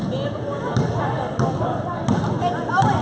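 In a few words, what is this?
basketball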